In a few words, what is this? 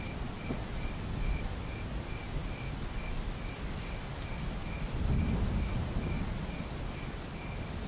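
rain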